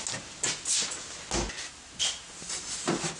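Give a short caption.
Hand-work noises in a car's spare-wheel well: irregular sharp clicks, knocks and rustling as the spare wheel, plastic parts and the wiring connector of the AWD control unit are handled.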